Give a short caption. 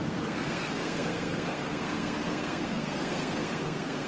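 Rough, churning whitewater of a fast canal current and boat wakes, a steady rushing wash.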